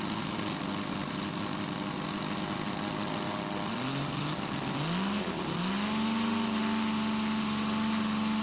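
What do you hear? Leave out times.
Quarter-scale model Bentley BR2 rotary aero engine running on the ground.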